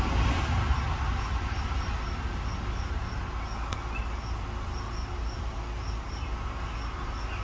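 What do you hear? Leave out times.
Outdoor ambience.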